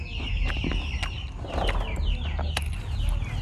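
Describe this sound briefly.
Many small birds chirping in quick, short falling notes, busy and continuous, with sharp clicks scattered over it.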